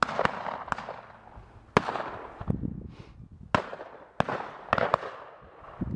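Shotgun shots fired in quick succession, about eight sharp reports spread over a few seconds, each followed by a rolling echo that fades away.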